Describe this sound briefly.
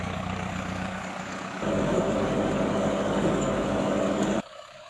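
A tractor engine running steadily. Its loudness and tone jump abruptly several times.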